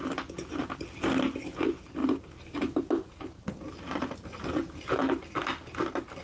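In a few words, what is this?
chewing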